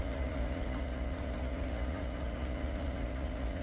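A machine's engine running steadily at an even speed, a constant drone with a fixed pitch and no change in speed.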